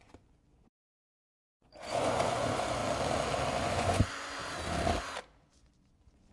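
Handheld power drill with a size-20 bit drilling a hole into polystyrene foam, starting about one and a half seconds in and running steadily for about three and a half seconds before stopping.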